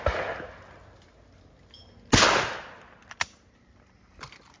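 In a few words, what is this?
shotgun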